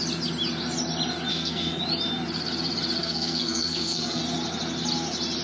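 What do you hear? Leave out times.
A flock of zebra finches chirping and calling together, a dense run of short, high, nasal calls that keeps up without pause, over a steady low hum.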